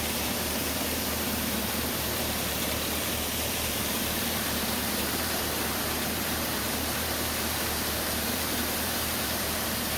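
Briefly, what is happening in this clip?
Dasmesh thresher running steadily under load, driven by an old Massey Ferguson tractor, as crop is fed through it. A continuous dense rushing whir from the drum and fan sits over the tractor engine's low, even hum.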